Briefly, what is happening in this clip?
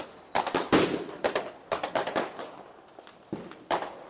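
Firecrackers and aerial fireworks going off across the neighbourhood.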